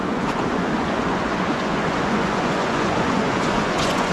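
Shallow river rushing over rocks: a steady wash of running water.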